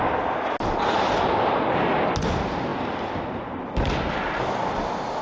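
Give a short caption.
BMX bike tyres rolling and carving on skatepark ramps, the rushing sound swelling and fading with each run. Several sharp thuds of wheels landing and striking the ramps.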